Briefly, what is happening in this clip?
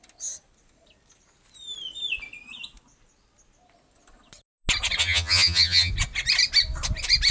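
Yellow-vented bulbul calling.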